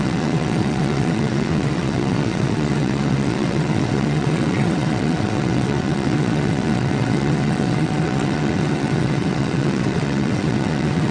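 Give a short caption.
Steady cabin roar of a Boeing 777-300ER climbing after takeoff, heard from inside the cabin: its GE90-115B engines at climb power and rushing airflow, with a faint steady whine.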